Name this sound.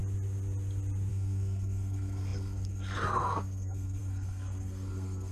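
hum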